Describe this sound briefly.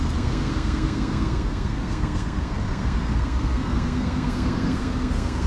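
A motor vehicle engine running steadily over a constant low rumble, its note wavering up and down.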